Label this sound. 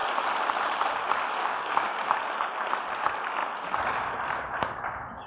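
applause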